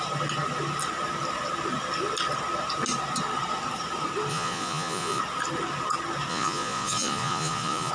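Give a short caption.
Eating sounds.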